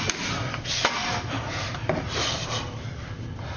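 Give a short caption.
Steel machetes striking a round metal shield and each other in a sparring bout.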